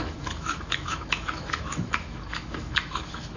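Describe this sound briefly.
Close-miked wet chewing and biting of spicy intestines: irregular sticky clicks and squelches from the mouth, over a low steady hum.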